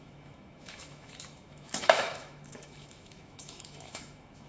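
Plastic wrapping on an L.O.L. Surprise toy capsule being picked at and peeled by hand: scattered small clicks and crinkles, with one louder crackle about two seconds in.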